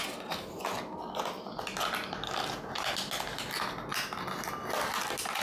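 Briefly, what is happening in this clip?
A cardboard earphone box and its clear plastic blister tray being opened and handled: irregular crackling and crinkling with many sharp clicks.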